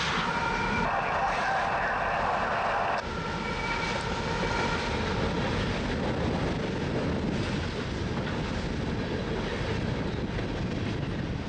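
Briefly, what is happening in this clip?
Norfolk Southern freight train passing.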